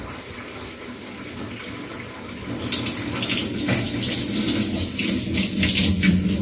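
Water pouring from the fill inlet of an LG top-load washing machine and splashing into its empty stainless-steel drum. The flow gets louder about three seconds in. The strong fill shows flow restored after the mud-clogged cold-water inlet screen was cleaned.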